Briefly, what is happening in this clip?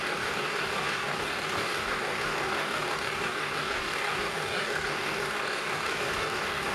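Yamaha FC-27 boat's inboard diesel engine idling steadily, heard close up in the open engine compartment.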